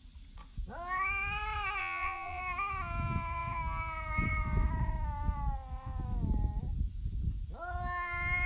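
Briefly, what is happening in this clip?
A tabby cat yowling in long, drawn-out calls.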